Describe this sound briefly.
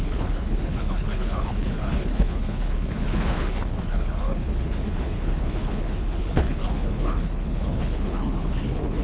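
Steady, loud drone of a jump plane's engine and rushing air heard from inside the cabin, with wind buffeting the microphone.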